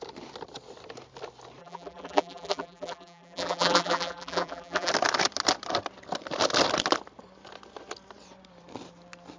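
Plastic food packaging crinkling as it is handled, with scattered clicks and a dense run of crinkling for a few seconds past the middle. A fly buzzes steadily throughout.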